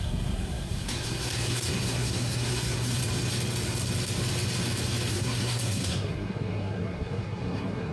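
Electric arc welding: a steady crackling arc that starts about a second in and cuts off suddenly about six seconds in, over a steady low hum.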